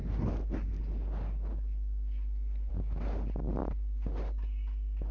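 A steady low electrical hum, with scattered soft knocks and rustles about half a second in and again around three to four and a half seconds in.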